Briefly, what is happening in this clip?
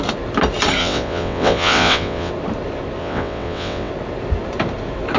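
A metal blade scraping and clicking against a metal baking sheet in short, irregular strokes, prying loose a pizza that is stuck to the pan.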